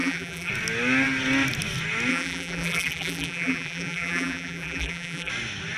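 Snowmobile riding over a rough, rutted snow trail, its engine revving up and down again and again with steady track and wind noise. A few sharp knocks come about three seconds in.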